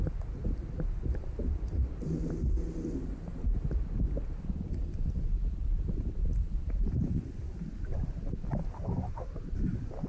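Muffled underwater rumble heard through a submerged camera in lake water, with irregular knocks and clicks against the housing and a brief low hum about two and a half seconds in.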